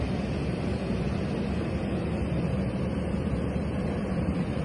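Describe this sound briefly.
Jet engines of a Boeing 737 airliner running at taxi power, a steady rushing noise.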